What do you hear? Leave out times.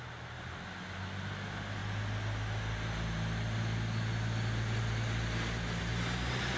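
KiHa 85 series diesel multiple unit accelerating away from a station platform: its Cummins diesel engines rev up, the engine note climbing in steps.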